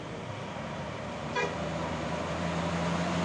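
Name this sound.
bus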